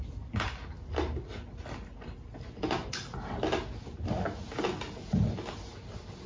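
Close-miked mouth sounds of people eating with their hands: irregular chewing and smacking clicks, with one low thump about five seconds in.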